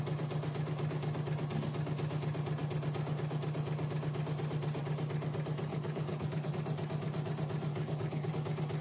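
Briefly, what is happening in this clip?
CNY portable embroidery machine stitching a design at a fast, even rhythm, running steadily as a test run after its mainboard was replaced to cure a blank, unresponsive screen.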